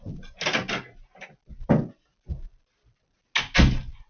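An interior door being opened and shut: a run of knocks and scrapes, with the loudest thump just before the end as it closes, amid footsteps.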